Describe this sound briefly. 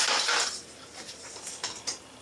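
Christmas ball ornaments clicking and rattling against their clear plastic tube package as they are worked out of it.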